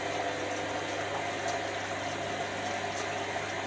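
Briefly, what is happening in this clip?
Hotpoint HV5L125 washing machine running, with a steady hum and water noise.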